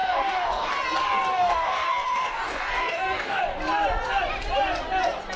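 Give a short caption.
Many voices shouting and cheering at once at a football match: a crowd celebrating a goal.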